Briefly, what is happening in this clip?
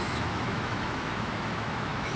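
Steady rumble of distant road traffic.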